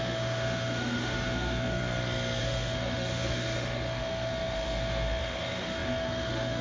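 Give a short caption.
Engines running steadily, a constant droning hum.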